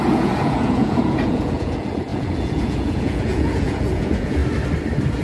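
A train passing close by on the track, loud and steady, with the sound of its wheels running on the rails.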